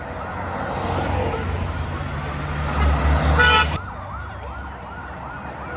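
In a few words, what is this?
siren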